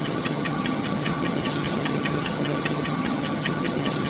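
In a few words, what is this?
clock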